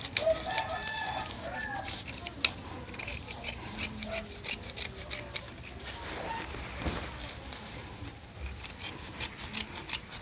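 Scissors cutting through denim fabric, a string of short, sharp snips.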